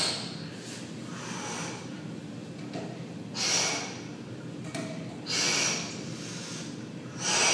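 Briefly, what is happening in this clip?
Heavy breathing from dumbbell exercise.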